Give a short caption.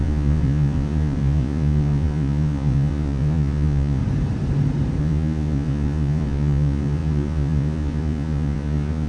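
Steady low hum and rumble inside the upper-deck cabin of a Boeing 747-8 as it taxis, with its GEnx engines running at low taxi power.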